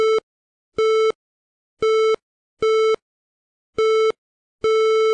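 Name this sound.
countdown beep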